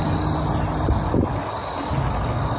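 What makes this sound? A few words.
insect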